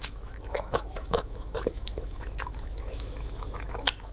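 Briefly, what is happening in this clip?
A person eating a meal of rice, sambal tuna and raw petai, cucumber and lettuce: chewing and biting, with many short, sharp crunches at an irregular pace.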